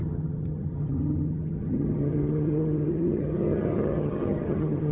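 Lexus IS200t's turbocharged 2.0-litre four-cylinder accelerating hard in sport mode with an aftermarket HPS performance intake fitted, heard from inside the cabin. The engine note climbs steadily from about a second in, then drops back near the end and holds.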